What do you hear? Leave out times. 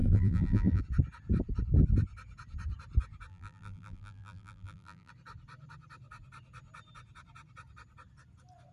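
Belgian Malinois panting rapidly and rhythmically because she is tired.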